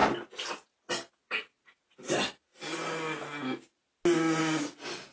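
Men groaning and breathing hard in pain from the burn of extremely hot chillies. First come several short, sharp exhalations, then two longer drawn-out groans.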